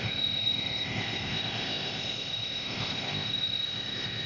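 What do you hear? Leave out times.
Jet airliner's engines at takeoff thrust.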